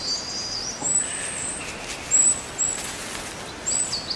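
Small songbirds singing in the background: high thin whistles and quick falling chirps repeated every second or so, over a faint outdoor hiss.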